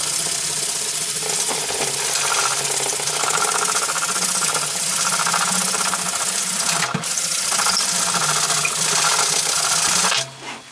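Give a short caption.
Wet sponge scrubbing over a silk-screen mesh, washing the water-soluble drawing fluid (touche) out of the filler-coated screen so the image opens up. The rubbing comes in three long spells broken by two pauses.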